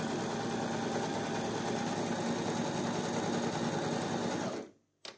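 Brother XL-6053 household sewing machine running steadily at speed, sewing a scallop stitch at minimal stitch length. It stops suddenly near the end, followed by a couple of short clicks.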